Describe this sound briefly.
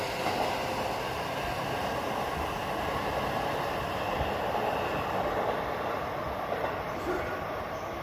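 JR Saikyō Line electric commuter trains running through the station below, a low rumble of wheels on rails with the whine of the trains' motors and wheels sliding slowly in pitch.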